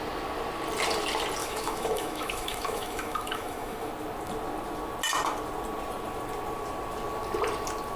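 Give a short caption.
Tamarind gravy bubbling and popping softly as it simmers in a pan, over a faint steady tone.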